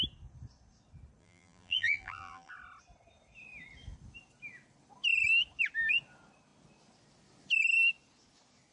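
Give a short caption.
Black-breasted oriental magpie-robin (kacer) singing.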